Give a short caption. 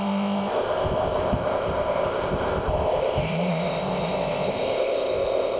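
Sport motorcycle engine running hard on a racetrack, heard from an onboard camera with heavy wind noise.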